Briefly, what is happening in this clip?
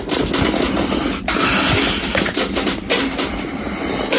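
Hands handling a toy washing machine's plastic drum, hoses and cardboard casing, with faint irregular taps, scrapes and rustles.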